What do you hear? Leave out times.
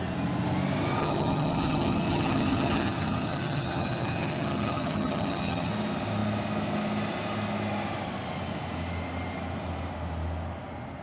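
MTA city transit buses running through the terminal, with a few short air-brake hisses.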